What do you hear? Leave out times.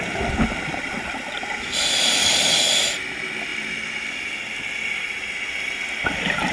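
Scuba diver breathing through a regulator underwater.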